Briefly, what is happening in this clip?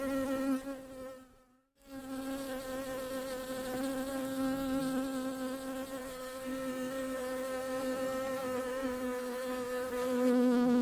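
A bee buzzing in flight: a steady drone with a clear pitch.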